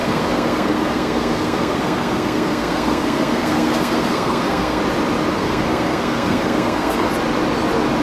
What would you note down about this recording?
atmosphere at modern db tram station frankfurt airport - train driving in, soundmap d: social ambiences/ listen to the people - in & outdoor nearfield recordings